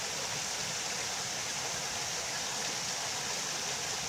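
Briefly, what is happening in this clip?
Small creek waterfall pouring into a pool: a steady rush and splash of falling water.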